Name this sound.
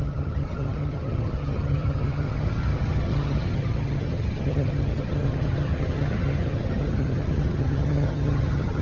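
traffic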